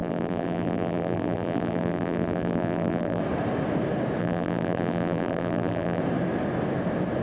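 A row of gas burners firing in a brick kiln: a loud, steady rushing noise that holds even throughout.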